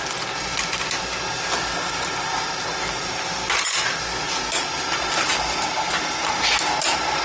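Metal clinks and clacks from setting up a metal lathe by hand: a chuck key working in the chuck and the lathe's steel handles being moved, with the loudest clatter about four seconds in. A faint steady hum lies under it.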